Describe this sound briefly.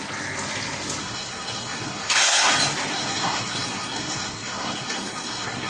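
Metal kitchen utensils and dishes clinking and clattering over a steady watery hiss.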